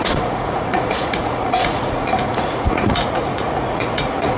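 A spatula scraping and tapping around a stainless steel frying pan in irregular clicks and scrapes while deglazing with white wine, loosening the browned bits (fond) stuck to the pan bottom.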